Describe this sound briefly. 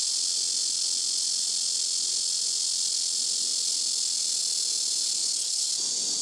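Black cicada (Cryptotympana atrata) singing: a loud, steady, unbroken high-pitched buzz.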